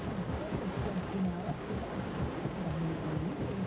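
Torrential thunderstorm rain pelting a parked car's roof and windscreen, heard from inside the car as a dense, steady hiss. A low wavering tone comes and goes beneath it.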